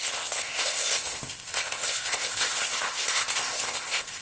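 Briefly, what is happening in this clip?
Latex twisting balloons being handled and twisted close to the microphone: the rubbing of the balloon skins against each other and the hands.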